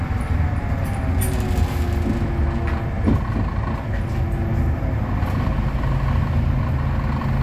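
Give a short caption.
Scania K320UA articulated bus with its five-cylinder Scania DC09 diesel and ZF Ecolife automatic gearbox, heard from on board: a steady low engine rumble.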